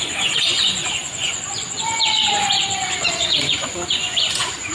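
Birds chirping repeatedly in short, high calls, with one fainter, longer call that falls in pitch about two seconds in.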